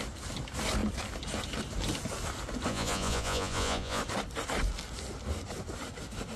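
Dry microfiber towel rubbing over a gray plastic dashboard panel, wiping it dry after steam cleaning: quiet, irregular rubbing strokes.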